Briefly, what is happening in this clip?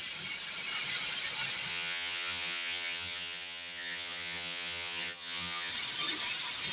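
A steady high-pitched hiss.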